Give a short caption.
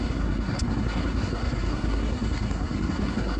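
Can-Am ATV's Rotax V-twin engine running, heard from the rider's seat.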